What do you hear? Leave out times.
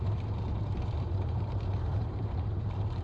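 Harley-Davidson Sportster XL 1200 Custom's air-cooled V-twin engine running steadily.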